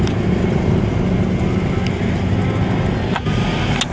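Steady outdoor background rumble of road traffic, with a couple of faint clicks late on.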